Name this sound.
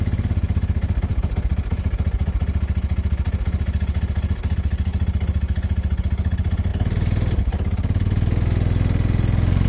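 UTV engine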